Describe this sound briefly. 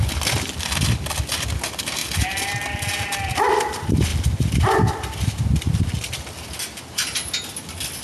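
Sheep bleating: two long bleats and a couple of short ones in between, over repeated footsteps on snowy ground.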